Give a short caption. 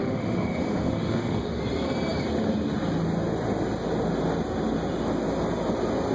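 Automatic tunnel car wash working over the car, heard from inside the cabin: a steady rush of water spray and wash machinery on the body and windshield.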